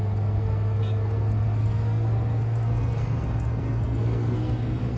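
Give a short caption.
Mitsubishi Colt L300 minibus heard from inside the cabin while under way, over a steady road rumble.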